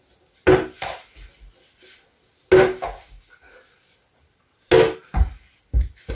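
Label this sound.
cricket bat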